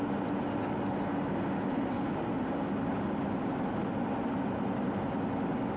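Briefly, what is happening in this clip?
Truck engine and road noise heard inside the cab while driving. The engine note holds steady.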